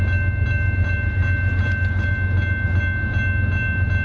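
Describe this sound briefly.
Grade-crossing warning bell ringing steadily over a constant low rumble.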